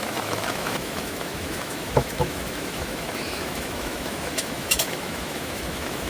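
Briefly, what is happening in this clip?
Steady rain falling, with a few sharp knocks standing out now and then.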